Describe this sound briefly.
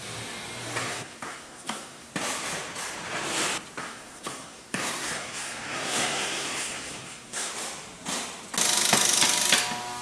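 Wood-processing production machinery working: an uneven run of knocks and clattering.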